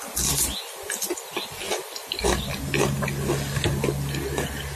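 Close-up chewing of a sprig of fresh green herb: small wet mouth clicks and smacks. From about two and a half seconds in, a low steady hum sits under the chewing.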